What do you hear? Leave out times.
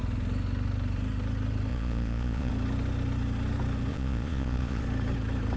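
BMW R 1250 GS Adventure's boxer-twin engine running steadily as the loaded motorcycle rolls along a gravel track, with tyre and gravel noise over it.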